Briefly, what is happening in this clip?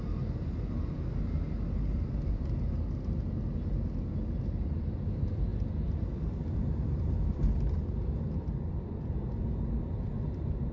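Steady low road and engine rumble of a car driving in city traffic, heard from inside the cabin.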